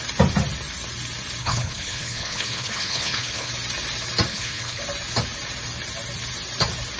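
Fresh vegetables sizzling in hot oil in a steel wok as they are stir-fried, with a spatula knocking and scraping against the wok several times.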